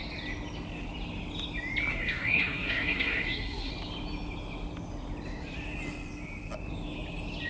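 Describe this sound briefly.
Several songbirds singing, short varied whistled phrases and chirps overlapping one another.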